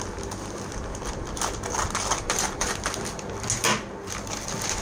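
Scissors snipping through a plastic courier mailer bag, a run of short sharp cuts mixed with the crinkle of the plastic. The loudest, sharpest snap comes about four seconds in.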